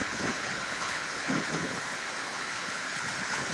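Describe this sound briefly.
Outdoor ambience with a steady noisy hiss and a few low gusts of wind on the microphone.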